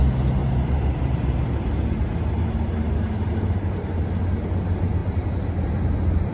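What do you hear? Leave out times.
Floatplane's propeller engine on the water, a low rumble that grows steadily louder.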